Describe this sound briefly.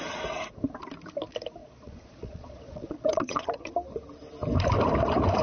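Underwater bubbling from a scuba diver's exhaled air.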